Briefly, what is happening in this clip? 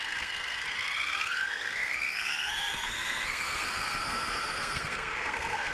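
Radio-controlled racing saloon car's motor whining close up, its pitch rising and falling with the throttle.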